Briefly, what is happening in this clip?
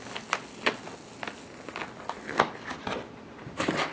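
A sheet of printmaking paper being peeled off an inked woodblock.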